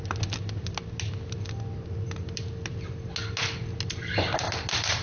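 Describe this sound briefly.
Fire burning in a stove, crackling with irregular sharp snaps and pops.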